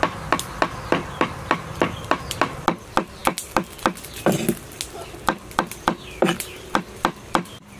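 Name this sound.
cleaver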